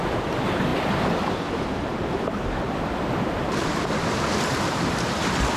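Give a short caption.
Whitewater rapids rushing around a kayak in a loud, steady roar of moving water.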